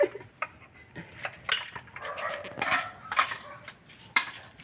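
Wrenches and a socket bar clinking on the bolts of a Hyundai Santa Fe transmission case as the case bolts are undone: a series of sharp metallic clinks at irregular intervals.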